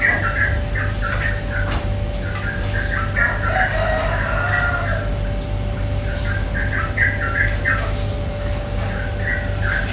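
Chickens clucking in four bouts of quick, short calls, over a faint steady hum.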